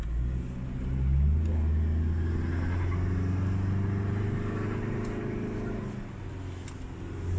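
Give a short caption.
Car engine pulling up a steep, winding mountain grade, heard from inside the cabin.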